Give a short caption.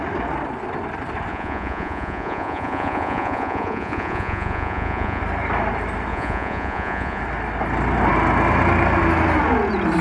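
Massey Ferguson 260 tractor's diesel engine working under load as its rear blade drags soil.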